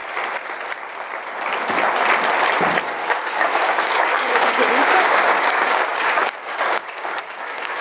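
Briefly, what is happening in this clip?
Conference audience applauding at length after a keynote speech.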